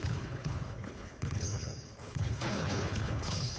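Basketballs bouncing on a hardwood gym floor, a quick series of separate thuds, with short high squeaks in between and a brief louder rush of noise about three seconds in.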